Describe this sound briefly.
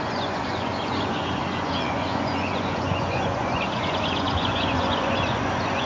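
Small birds chirping and twittering over a steady outdoor background.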